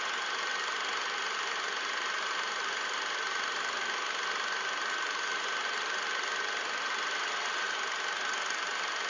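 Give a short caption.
8mm film projector running: an unbroken mechanical whir with a constant high-pitched tone.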